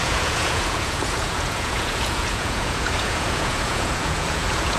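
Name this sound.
waves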